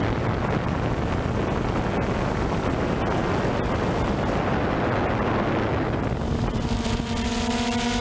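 Multirotor drone's motors and propellers running, heard from the drone's own camera, with heavy wind rushing over the microphone. About six and a half seconds in, a steady propeller hum comes through clearly above the rush.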